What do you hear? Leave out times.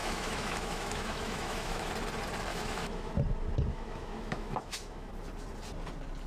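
A few clinks of a ladle against a ceramic bowl as soup is served.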